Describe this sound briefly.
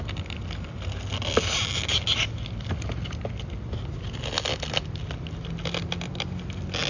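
Dead, dried leaves being pulled and rubbed off succulent rosettes by hand: irregular crisp crackles and scrapes in short bursts.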